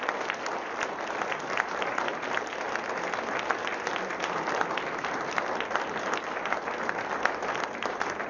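An audience applauding: many hands clapping in a dense patter that dies away in the last second or so.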